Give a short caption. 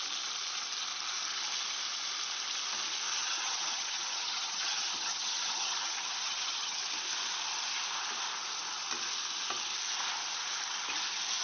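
Raw chicken pieces sizzling steadily in hot oil and spice paste in a karahi, while a metal slotted spatula stirs and turns the meat and potatoes through the masala with a few faint scrapes and clicks.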